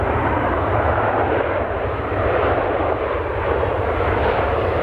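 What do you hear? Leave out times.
Jet engines of an S7 Airlines Airbus A321 on the runway during its landing roll with ground spoilers raised.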